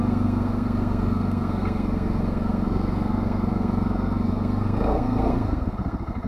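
Segway Snarler AT6 SX 570 ATV's 570cc single-cylinder engine running at a steady low speed as the quad rolls along. About four and a half seconds in it drops back to a slower, evenly pulsing beat.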